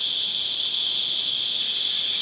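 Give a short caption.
Cicadas buzzing in a steady, noisy chorus.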